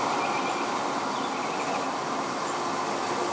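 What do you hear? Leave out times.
Loud, steady engine rumble that slowly fades.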